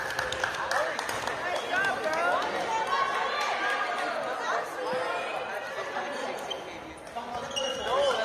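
Badminton rally sounds in a large gym: rackets hitting the shuttlecock with sharp taps and sneakers squeaking on the hardwood court, with players' voices in the hall.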